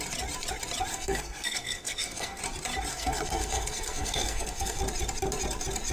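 Flat wire whisk stirring a thick mayonnaise-and-ketchup sauce in a ceramic bowl: continuous wet scraping with many small clicks of the wires against the bowl.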